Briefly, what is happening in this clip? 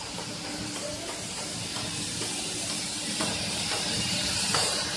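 Copper rod casting and extrusion machinery running: a steady hiss over a low hum with a faint steady tone, and a few light knocks.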